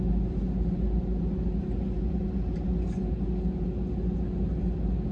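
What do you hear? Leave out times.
Steady rumble and hum of an Airbus A320's engines and airframe heard from inside the passenger cabin while the jet taxis, with a faint steady tone over the rumble and no rise to take-off thrust.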